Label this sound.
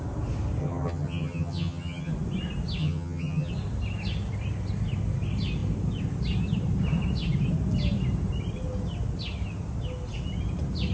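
birds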